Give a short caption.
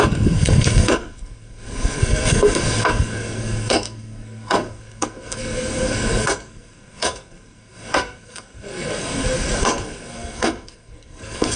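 A heavy hand-forged knife blade chopping into a short piece of hard, seasoned maple firewood on a chopping block.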